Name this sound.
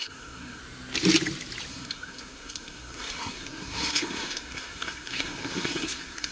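fish splashing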